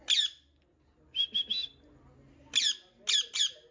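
Rose-ringed parakeet calling: one loud shrill screech just after the start, a quick run of three short chirps about one and a half seconds in, then three more loud screeches near the end.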